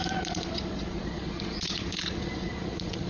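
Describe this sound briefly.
Plastic snack wrapper crinkling and tearing in the hands, with crunchy chewing, as a series of sharp irregular crackles over a steady low hum. A few short pitched calls are heard faintly in the background.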